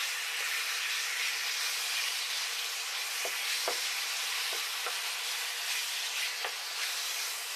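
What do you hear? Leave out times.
Raw chicken chunks sizzling in hot oil in a frying pan as they are browned.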